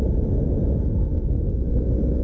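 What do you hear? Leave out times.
Kawasaki Ninja 300's parallel-twin engine through a custom exhaust while riding.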